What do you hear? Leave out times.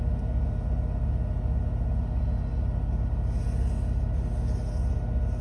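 Washing machine on its spin cycle, a steady low rumble with a hum.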